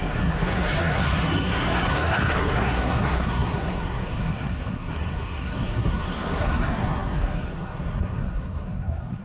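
Wind buffeting the microphone outdoors: a steady, fluttering low rumble with a broader hiss above it that fades toward the end.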